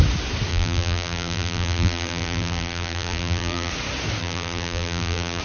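Steady rushing hiss of water spilling over the edge of an infinity pool into its overflow channel, with wind buffeting the microphone in low rumbles, the strongest about a quarter second and one and a half seconds in.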